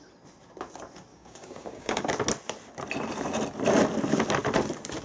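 A large foil dog-food bag being handled, crinkling and rustling in bursts that are loudest about two and four seconds in.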